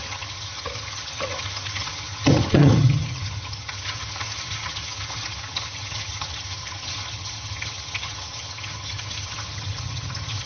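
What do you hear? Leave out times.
Shrimp sizzling steadily in hot oil with lemongrass and ginger, with scattered light clicks of chopsticks against the pan as they are stirred.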